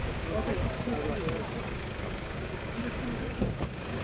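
Voices of people talking around a car, over the low rumble of its engine, with a short thump near the end.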